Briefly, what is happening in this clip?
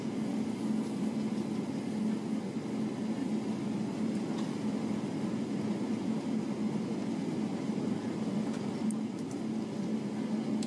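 Jet airliner cabin noise during taxi: the engines at idle give a steady, even hum.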